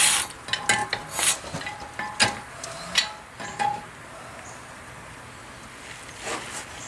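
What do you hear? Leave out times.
Metal clicks and clanks with a few short squeaks as an old upright steam engine is turned over by hand toward bottom dead center to check its valve timing.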